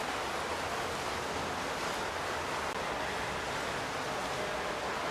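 Steady rushing water noise of swimmers splashing along the lanes of a pool.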